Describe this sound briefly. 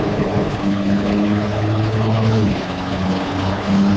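2024 BMW M2 G87's twin-turbo straight-six running through an Akrapovic slip-on exhaust on a chassis dyno, with a steady engine note.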